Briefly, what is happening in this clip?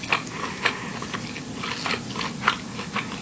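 A person chewing sushi.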